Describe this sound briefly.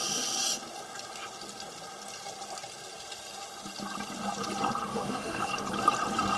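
Scuba regulator breathing underwater.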